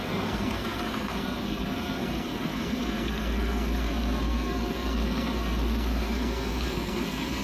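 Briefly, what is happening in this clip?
First-generation Xiaomi Mi Robot Vacuum running with a steady mechanical whir as it drives back onto its charging dock.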